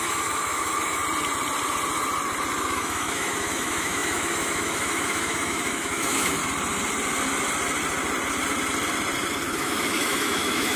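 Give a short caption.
Single-cylinder diesel engine of a walk-behind hand tractor converted into a mower, running steadily as its cutting deck clears undergrowth.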